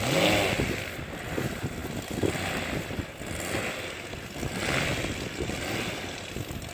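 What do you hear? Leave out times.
Seidel 250-7 B radial engine of a large RC biplane running on the ground.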